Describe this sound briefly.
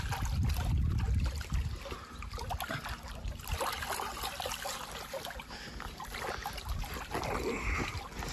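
Small waves lapping and splashing at a lakeshore, a faint irregular patter of water.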